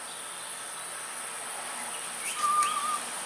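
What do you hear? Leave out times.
Steady high-pitched drone of insects with scattered short bird chirps.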